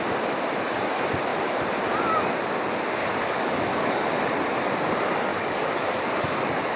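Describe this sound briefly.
Ocean surf breaking and washing up a sandy beach, a steady rushing wash.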